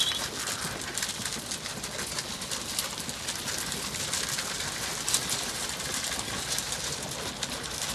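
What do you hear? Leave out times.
Small wild birds chirping in short high phrases.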